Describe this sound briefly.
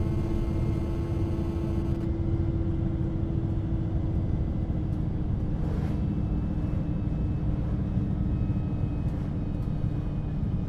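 VDL Citea LLE 120 city bus's diesel engine running steadily, its low drone shifting slowly up and down in pitch with the load.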